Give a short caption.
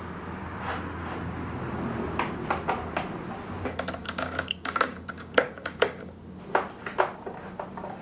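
Scattered light clicks and knocks of hand work.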